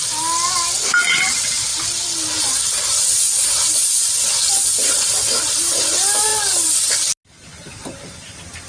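Onion, tomato and yogurt masala sizzling as it fries in an aluminium pot while being stirred with a steel ladle, with a sharp knock about half a second in. The sizzle cuts off abruptly about six and a half seconds in, leaving quieter background sound.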